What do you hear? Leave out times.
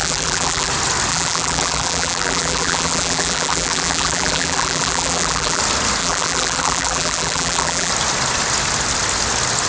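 Steady splashing and trickling of a small garden pond waterfall.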